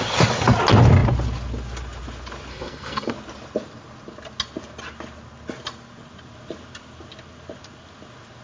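A car door slammed shut about a second in, after a few lighter clicks of the handle and door. Then only faint, scattered taps and ticks.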